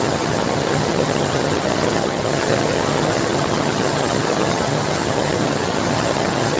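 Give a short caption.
Heavy rain falling: a dense, steady hiss of countless drops, easing very slightly now and then.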